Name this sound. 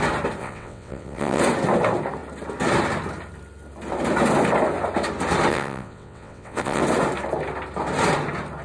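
screening bucket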